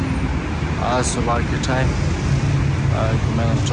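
A person speaking in short phrases over a steady low rumble of street traffic.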